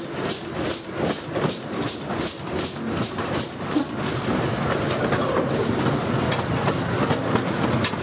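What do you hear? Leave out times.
Small 15-inch gauge steam locomotive chuffing as it accelerates, with steam hissing from its open cylinder drain cocks.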